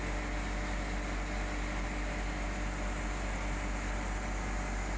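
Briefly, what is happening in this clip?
Heavy truck's diesel engine running steadily.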